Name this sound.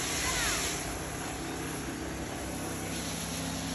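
rumble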